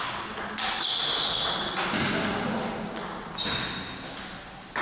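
Table tennis ball being hit by paddles and bouncing during a rally: a few sharp clicks spaced irregularly, two of them ringing with a brief high ping.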